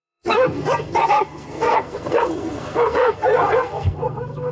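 A pack of dogs barking, many loud barks in quick succession that start abruptly about half a second in and give way to fainter barking about four seconds in, over a car's steady low engine hum.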